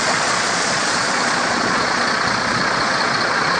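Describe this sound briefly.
Water jets of a drive-through wheel wash spraying the wheels and chassis of a slowly passing dump truck: a loud, steady hiss, with the truck's engine running underneath.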